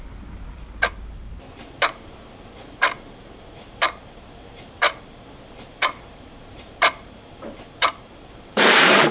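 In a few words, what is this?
clock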